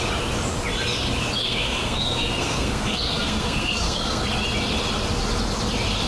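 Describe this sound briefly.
Small birds chirping and singing in quick, overlapping calls throughout, over a steady low outdoor background rumble.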